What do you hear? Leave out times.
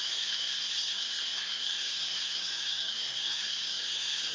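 A huge chorus of cicadas shrilling in the trees: a loud, unbroken high-pitched buzz, deafening and steady throughout, easily mistaken for microphone feedback.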